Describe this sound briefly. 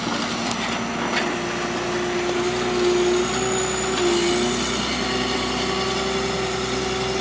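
Heavy diesel engine of a Komatsu WA320 wheel loader running, its engine note rising and falling as it works.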